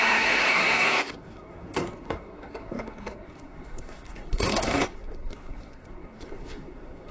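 DeWalt jigsaw cutting through the van's sheet-steel side panel, stopping abruptly about a second in. After that, scattered clicks and knocks of the loose cut-out sheet-metal panel being handled, with a short loud rattle of the panel about four and a half seconds in.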